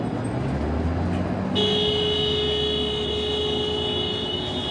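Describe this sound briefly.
A vehicle horn honking several times over steady city street traffic.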